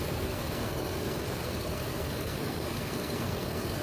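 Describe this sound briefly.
GM 8.1-litre Vortec V8 idling steadily, heard close up in the open engine bay. It has just been restarted after the valve cover and plug wires were refitted, and the owner judges that it sounds good.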